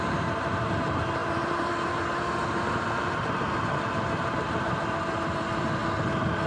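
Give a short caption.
Sur-Ron X electric dirt bike under way on pavement.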